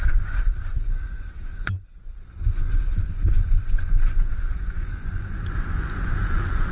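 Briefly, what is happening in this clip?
Wind buffeting a helmet-mounted action camera's microphone during a fast mountain-bike descent on a dirt forest trail, with the bike's low thumps and rattling over bumps.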